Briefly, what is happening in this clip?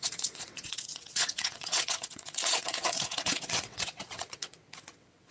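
Hockey trading cards being flicked through by hand.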